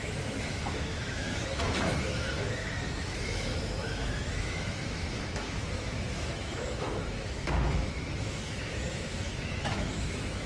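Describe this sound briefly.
Small electric GT12 radio-control racing cars running on an indoor track, their motors whining and wavering up and down in pitch.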